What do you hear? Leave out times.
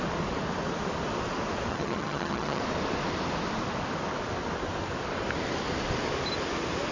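Steady rush of falling and running water from a forest waterfall and creek.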